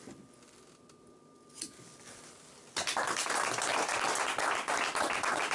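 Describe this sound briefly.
A single sharp click in the quiet.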